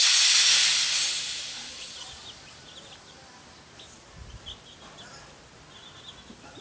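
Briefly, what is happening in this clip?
Chicks peeping in short high chirps throughout.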